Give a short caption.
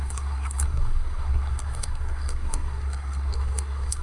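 Stylus tip tapping and scratching on a tablet screen while handwriting: faint, irregular little ticks over a steady low hum.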